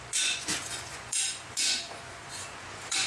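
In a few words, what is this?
anvil hammering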